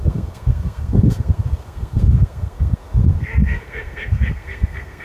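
Geese honking in a quick run of short calls from about halfway in, over irregular low rumbling.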